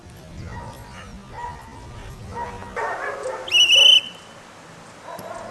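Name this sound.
dog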